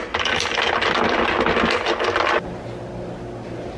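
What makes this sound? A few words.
kitchenware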